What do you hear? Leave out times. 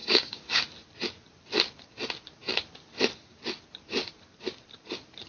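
A person chewing crunchy cocoa-flavoured pita chips.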